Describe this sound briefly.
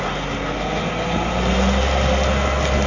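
Volvo L70F wheel loader's diesel engine running as the machine drives across the dock with its bucket lowered, scraping dredged material off the pavement.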